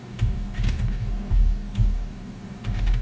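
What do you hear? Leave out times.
Typing on a computer keyboard: a run of irregular keystrokes with low thuds.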